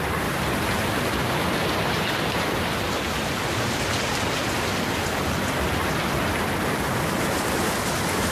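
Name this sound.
rain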